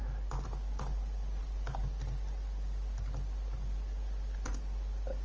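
Computer keyboard: a few separate keystrokes and clicks, spaced out with pauses between them rather than continuous typing.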